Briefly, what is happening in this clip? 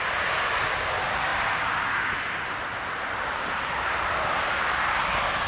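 A road vehicle passing on the highway.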